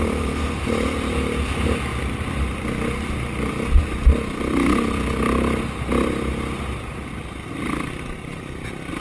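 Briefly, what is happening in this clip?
KTM dirt bike engine on the throttle, revs rising and falling, with clatter and knocks from the bike over rough ground.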